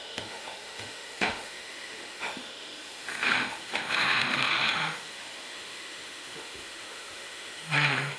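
Wooden toddler balance bike rolling across a hardwood floor in short pushes, its wheels rumbling and rattling, with one sharp knock about a second in.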